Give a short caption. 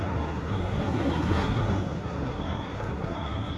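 Freightliner 122SD quad-axle dump truck's diesel engine running as the truck maneuvers.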